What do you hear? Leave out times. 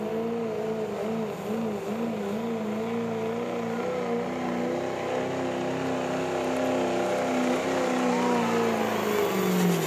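Work-stock diesel pickup making a truck-pull pass.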